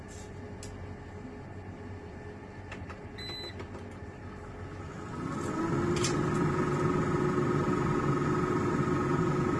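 A few light clicks of kitchen utensils, then about halfway through a steady motor hum with a low drone comes on and holds.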